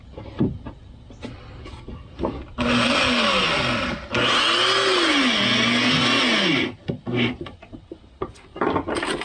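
Red corded electric drill driving long square-headed screws through a wooden boat seat: two runs about two and a half seconds in, the second longer, the motor's pitch dipping and recovering during each run. Small handling clicks before and after.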